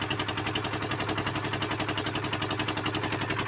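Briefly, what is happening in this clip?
A small wooden boat's engine running steadily at an even speed.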